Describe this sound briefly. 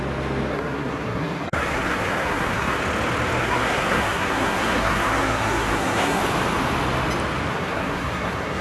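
Steady city road traffic: engines and tyres of passing cars and minibuses, with a few short hisses and one sharp click later on.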